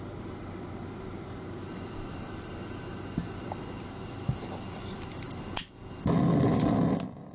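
Gas hissing steadily out of a propane burner fed from a cassette gas can through a hose, the hose being purged before lighting. About five and a half seconds in there is a sharp click, then the burner lights with a loud rush lasting about a second.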